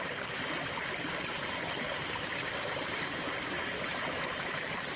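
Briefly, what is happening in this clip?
Small stream spilling over rocks into a shallow pool, a steady splashing and trickling of running water.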